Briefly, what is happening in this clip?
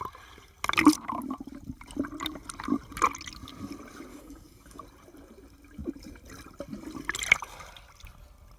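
Muffled underwater sound of a swimming pool heard through a submerged camera.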